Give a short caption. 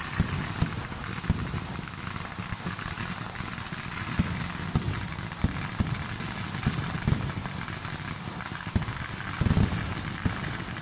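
Temple fireworks going off in a dense, continuous barrage of crackling and many sharp bangs.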